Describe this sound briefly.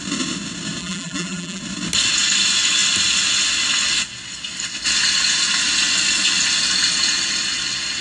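Circuit-bent Homedics Sound Spa SS-2000 sound machine playing through its line output at bent pitch.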